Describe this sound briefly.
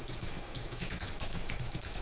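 Typing on a computer keyboard: a run of quick, irregular key clicks.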